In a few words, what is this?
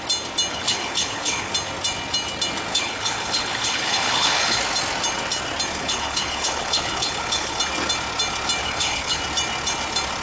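crossing bell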